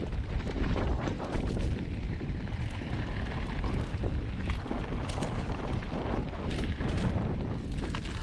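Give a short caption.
Wind rumbling on a GoPro microphone as a mountain bike rides down a trail, with tyre noise and frequent knocks and rattles from the bike over the bumps.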